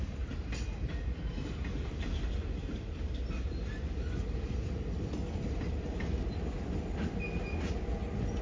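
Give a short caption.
A slow freight train of covered container cars rolling past, pushed by two BNSF diesel locomotives: a steady, heavy diesel rumble with wheels clicking and clattering over the rail joints.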